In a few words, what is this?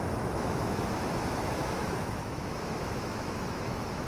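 weir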